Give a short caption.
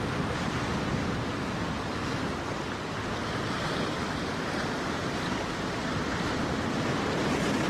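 Ocean surf washing in over and around shoreline rocks.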